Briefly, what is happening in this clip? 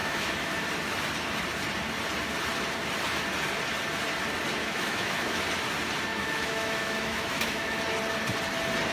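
Horizontal hydraulic waste-paper baler running: a steady hum of its motor and hydraulic pump with several held tones.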